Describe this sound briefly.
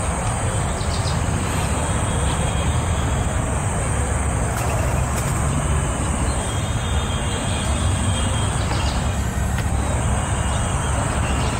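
Outdoor ambience.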